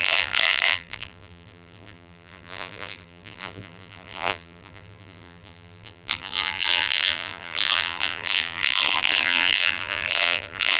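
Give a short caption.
Marbles rolling and clattering through a plastic marble run, rapid clicks as they strike the track pieces and drop into the plastic catch tray. They come in several bursts.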